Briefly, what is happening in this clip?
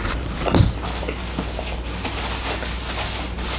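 Metal knife and fork clinking and scraping against ceramic plates while steak is cut and eaten. The strokes come sporadically.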